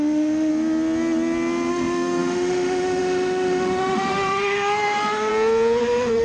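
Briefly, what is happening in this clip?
Kawasaki ZX-6R 636 cc inline-four race bike's engine heard onboard at speed, with wind rush.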